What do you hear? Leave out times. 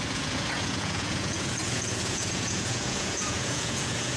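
Steady background vehicle noise.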